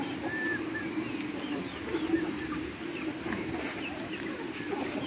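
Birds chirping: many short, scattered calls over a low steady hum.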